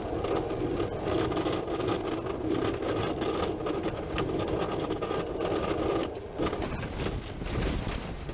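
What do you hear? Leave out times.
Continuous rush of wind and rattling in the cockpit of the Aerocycle 3 human-powered aircraft.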